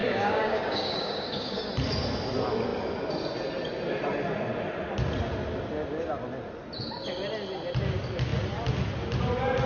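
Indistinct voices echoing in a large sports hall during a basketball game, with a basketball bouncing on the wooden court.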